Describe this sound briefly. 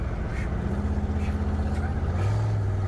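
Twin-turbo Ford F-100 pickup's engine heard from inside the cab while driving.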